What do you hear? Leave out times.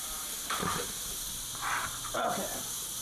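Chicken frying in butter in a pan, giving a steady sizzle.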